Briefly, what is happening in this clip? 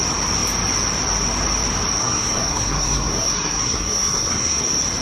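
Crickets trilling in a steady, unbroken high-pitched drone, faint.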